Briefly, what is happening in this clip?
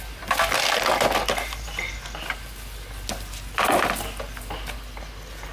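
Wooden pieces knocking and clattering.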